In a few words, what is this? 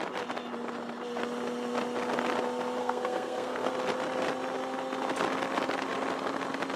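race car engine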